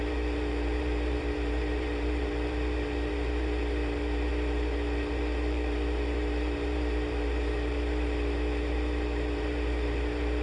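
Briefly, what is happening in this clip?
Steady electric hum, a low drone with a cluster of higher steady tones over a faint hiss, from the shaker vibrating the silicone oil bath.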